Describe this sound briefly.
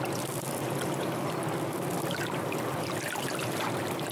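Calm sea water lapping and trickling among exposed shoreline rocks: a soft, steady water noise with small splashes and drips.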